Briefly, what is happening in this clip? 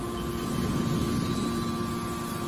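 Hydraulic scrap metal baler running: its hydraulic pump and motor give a steady mechanical drone with a faint hum while the rams compress scrap into a bale and push it out.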